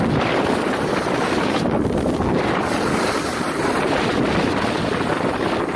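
Wind rushing over the microphone of a skier's camera during a downhill run, mixed with the hiss of skis on groomed snow, rising and falling in waves.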